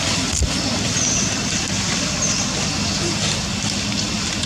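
Outdoor background of a steady low rumble, with a single sharp thump about half a second in and a few faint ticks.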